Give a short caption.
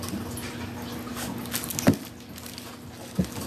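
A small cardboard firework cake box being handled and turned over in the hand, with a few sharp knocks and taps.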